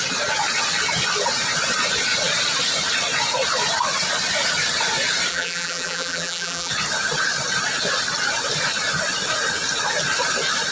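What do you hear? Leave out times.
Steady flowing water of a small ditch rippling past.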